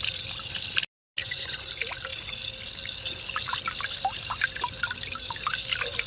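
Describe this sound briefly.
Running water splashing over hands and a chicken being washed and trickling into a steel basin of water, with many small splashes and drips.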